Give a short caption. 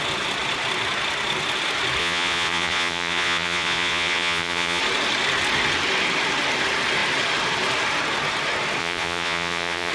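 LBSC Heilan Lassie 3.5-inch gauge live steam locomotive running steadily under steam, its exhaust and wheel-on-rail noise blending into an even rush.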